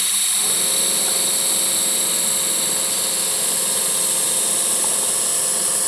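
TIG welding arc laying a tool steel hardfacing bead along the edge of a steel axe head. The arc strikes with a sharp crack about a third of half a second in, then holds a steady loud hiss and buzz.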